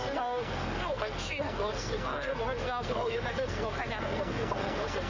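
Speech: a woman talking, over a steady low background rumble.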